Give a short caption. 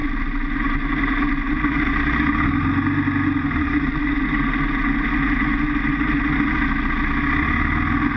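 Kawasaki KLR650 single-cylinder engine running steadily at trail speed, its pitch rising and falling a little, heard through a bike-mounted camera.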